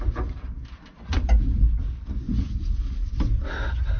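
Knocking, rubbing handling noise with a few sharp clicks from hands working at a pickup's steering wheel and wiring.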